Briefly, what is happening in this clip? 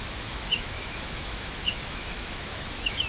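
Common redshank calling: a series of short, high whistled notes that drop in pitch.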